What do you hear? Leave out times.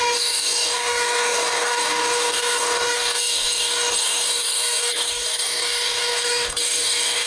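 Band saw running and resawing a maple block into thin strips: a steady whine with the rasp of the blade cutting wood.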